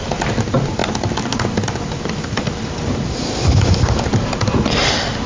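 Typing on a computer keyboard: a run of irregularly spaced keystrokes as a line of code is typed.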